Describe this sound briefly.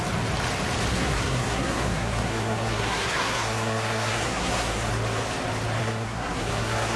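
Sea water rushing along a moving catamaran's hull, with wind on the microphone and a steady low hum underneath.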